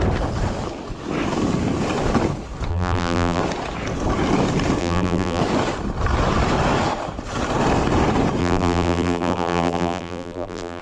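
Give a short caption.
Skis hissing through snow in a run of linked turns.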